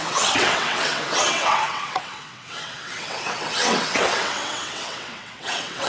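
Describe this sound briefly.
Electric R/C monster truck's motor whining up and down with the throttle as it is driven hard, with several sharp thumps and clatters as it lands and hits the ramps and floor.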